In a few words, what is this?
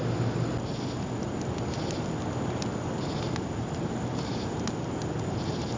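campfire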